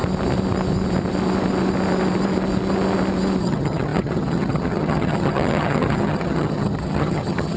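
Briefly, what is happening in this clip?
The quadcopter's electric motors and propellers buzz with a steady hum in flight, with wind noise rushing over the onboard microphone.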